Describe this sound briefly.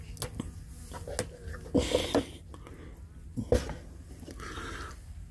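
Handling noise at a wooden beehive: scattered sharp clicks and knocks.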